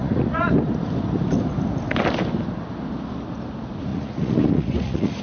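Wind buffeting the microphone, with distant voices underneath and one short, high arched call about half a second in.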